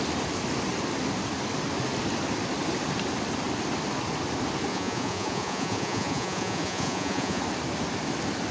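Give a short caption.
Fast-flowing river rushing over rocks: a steady rush of white water.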